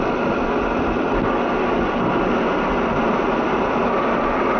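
Many ball-bearing fidget spinners whirring together on a wooden table, a steady hum that builds slightly, with a few light clicks as more are flicked into spin.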